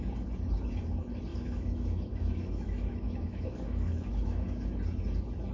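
Steady low background rumble with a faint hum, even throughout.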